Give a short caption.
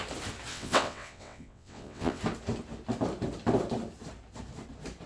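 Large cardboard shipping box being flipped upside down and lifted off two firework cakes.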